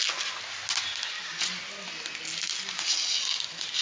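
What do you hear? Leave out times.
Dry, papery outer skin of a red onion crackling and tearing as it is peeled off by hand.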